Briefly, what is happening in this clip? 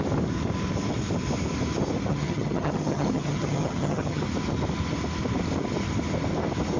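Hazara Express passenger train running, a steady rumble and rattle of the moving train with wind on the microphone.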